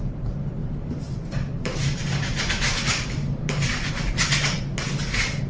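A hand rubbing across a stainless steel worktop in repeated wiping strokes, cleaning off clay and flour residue. About four strokes, starting about two seconds in.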